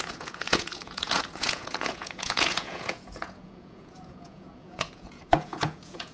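Trading-card pack wrapper crinkling and tearing as it is opened, for about four seconds. Then a few light clicks as the hard plastic slab of a graded card is handled.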